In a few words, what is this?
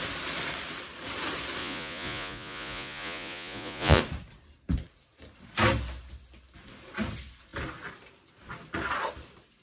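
wood shavings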